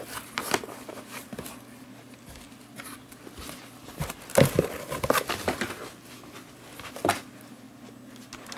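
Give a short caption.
Cardboard box scratching and rustling in three bursts of scrabbling as a kitten moves and paws about inside it.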